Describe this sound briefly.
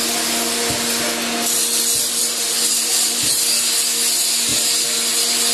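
Grinding machine running with its abrasive wheel rasping against steel. A steady machine hum sits under a gritty, high rasp that swells and eases as the work goes on.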